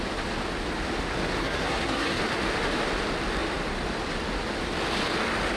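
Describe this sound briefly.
Heavy rain and wet-road noise heard from inside a moving car.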